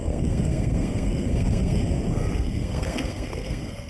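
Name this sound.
mountain bike ride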